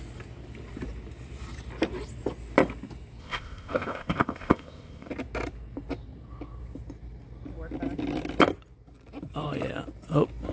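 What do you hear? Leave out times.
Clicks, knocks and light clattering from a roof-rack crossbar and its plastic-and-metal feet being handled and set into place on a car's roof and door frame. The sounds come in irregular clusters over a low steady rumble.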